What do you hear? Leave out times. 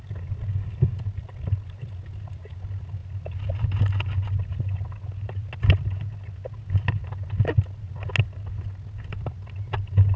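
A Pacer sailing dinghy under way: a low, fluctuating rumble of wind on the boat-mounted microphone, with irregular knocks and splashes of water against the hull that come in clusters.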